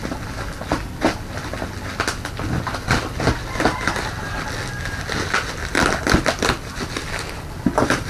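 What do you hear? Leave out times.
Parcel packaging being cut and torn open by hand: irregular crinkling and rustling with scattered sharp crackles and small knocks.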